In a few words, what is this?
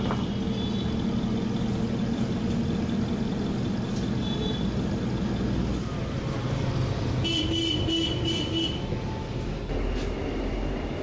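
road traffic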